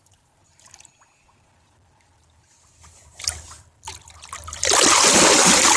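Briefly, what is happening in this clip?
Large wels catfish splashing as it swims off into shallow water.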